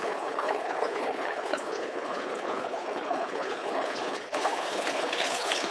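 Maddur vade patties deep-frying in hot oil: a steady sizzle with many small crackles, a little louder about four seconds in.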